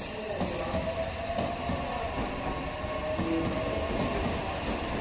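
Meitetsu 2000 series μSKY electric train rolling slowly past the platform: steady rumble of the cars with wheels clacking over the rail joints.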